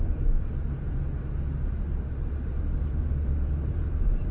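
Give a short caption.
Car engine and road rumble heard from inside the moving car's cabin.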